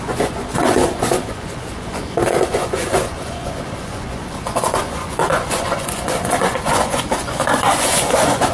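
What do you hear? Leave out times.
Scissors cutting through paper glued to thin cardboard, trimming out a circular disc: a run of irregular short snips with pauses between them.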